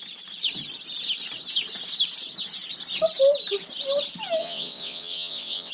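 Many broiler chicks peeping together: a dense, overlapping chatter of short, high-pitched peeps.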